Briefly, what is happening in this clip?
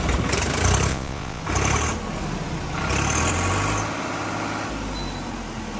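Tractor diesel engine running with a rapid, even firing beat.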